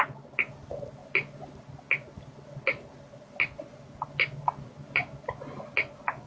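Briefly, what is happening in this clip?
Hex driver turning a small screw into a plastic part of an RC crawler kit.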